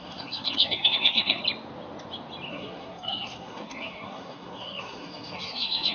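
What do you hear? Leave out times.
House wren singing.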